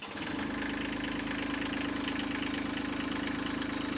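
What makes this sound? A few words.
tractor engine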